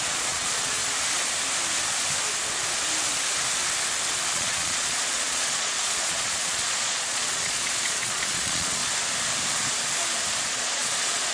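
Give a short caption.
Fountain water splashing steadily: a tall central jet and smaller jets falling back into the basin, with water spilling over the rim.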